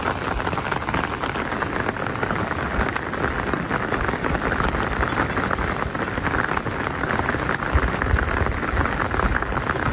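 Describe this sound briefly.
Steady rain pattering: a dense, even hiss of fine drops.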